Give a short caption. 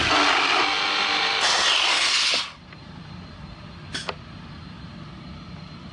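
Hettich Blue Max hinge boring and inserting machine running through three cycles.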